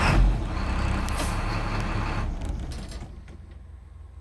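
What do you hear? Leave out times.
IC school bus diesel engine running.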